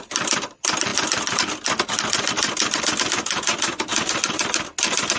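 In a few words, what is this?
typewriter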